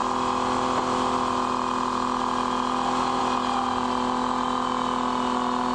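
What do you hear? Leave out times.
Large belt-driven circular sawmill running with a steady hum.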